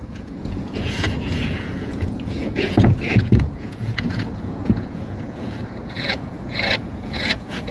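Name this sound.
plywood sheet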